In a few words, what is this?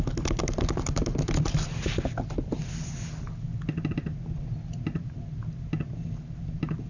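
keyboard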